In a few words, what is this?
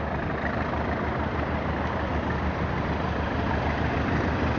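diesel locomotive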